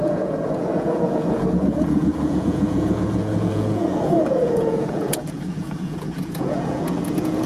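An American-built 4x4's engine revving up and down under heavy load as it drives forward out of deep mud while being winched. Two sharp knocks come in the second half.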